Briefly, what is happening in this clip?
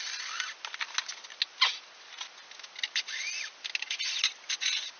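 Scattered clicks, taps and light clinks of screws, tools and plastic casing parts being handled while a Veteran Sherman electric unicycle is taken apart on a workbench.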